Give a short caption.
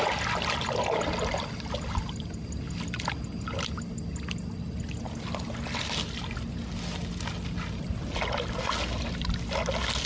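Shallow muddy water splashing and trickling in several irregular bursts as hands work in it.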